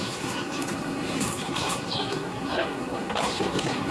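Beef broth poured from a carton into a slow cooker crock, a faint liquid trickle, with a few light clicks about three and a half seconds in.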